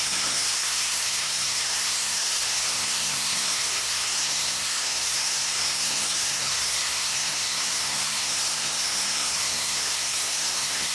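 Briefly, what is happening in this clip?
Iwata AirGunsa spray gun with a 1.3 mm nozzle spraying clear coat: a loud, steady hiss of compressed air atomising the paint.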